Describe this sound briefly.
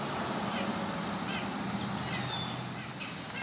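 Woodland ambience: scattered bird calls and short chirps.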